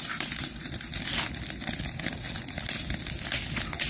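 Dry grass and cut stalks rustling and crackling as they are gathered by hand, with irregular sharp snaps.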